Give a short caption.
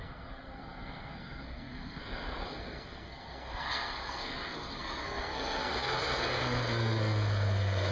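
Thrush 510 turboprop crop-dusting plane making a low pass.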